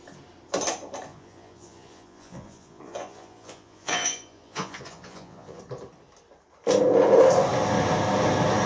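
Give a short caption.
Short clicks and knocks of the milling machine vise and steel angle being handled and set.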